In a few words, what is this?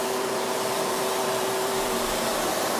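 vacuum cleaner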